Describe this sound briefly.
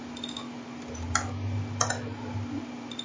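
Sparse computer mouse and keyboard clicks while code is being edited.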